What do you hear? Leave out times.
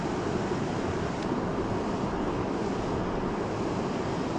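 Steady rush of river water running over a shallow riffle, an even noise that holds throughout.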